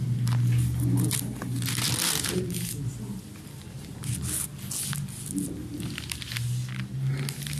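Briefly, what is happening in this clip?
Thin Bible pages being turned and leafed through in search of a passage, a run of papery rustles and crinkles over a steady low hum.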